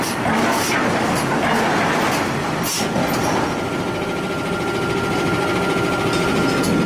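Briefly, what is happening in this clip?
Forge-shop machinery running with a steady rumble, crossed by irregular sharp metal clanks.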